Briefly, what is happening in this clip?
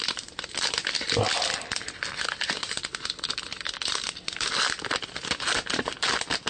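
A trading-card pack's wrapper being torn open and crinkled in the hands: a dense, irregular run of crackles and rustles.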